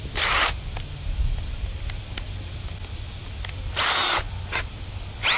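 Cordless drill given short trigger pulses: the motor whirs up and back down in three brief spurts, with faint clicks between, as the keyless chuck is spun to tighten it on a small metal sleeve.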